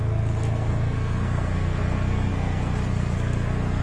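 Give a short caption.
Polaris utility vehicle's engine running steadily while driving on a dirt road.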